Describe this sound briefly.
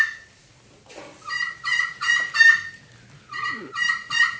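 Friction turkey call, a pot call worked with a striker, playing kee-kee runs in imitation of a young wild turkey hen. There are about a dozen runs of short, rapid, high notes with short pauses between them.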